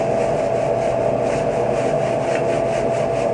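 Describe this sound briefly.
Steady mechanical fan hum with one constant mid-pitched tone, under faint quick rubbing of hands working shampoo through a wet, double-coated dog's fur.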